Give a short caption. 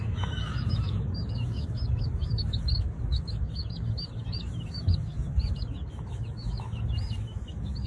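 Baby chicks peeping without a break, a constant run of short high-pitched cheeps with a few louder calls.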